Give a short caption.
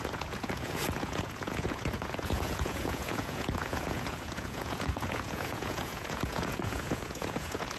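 Steady rain falling, an even patter with sharp single drop ticks scattered through it.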